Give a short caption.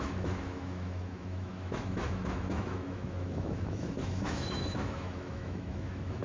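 Freight train of open-top hopper cars rolling past close by.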